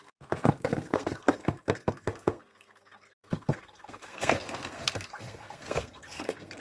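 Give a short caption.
Plastic parts of a Greedy Granny game toy clicking and clattering as they are handled, in quick runs of sharp clicks, along with a plastic wrapper rustling and crinkling.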